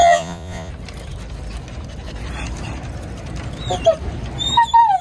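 Small dogs whining in short whimpers that fall in pitch: one just after the start, then several more near the end.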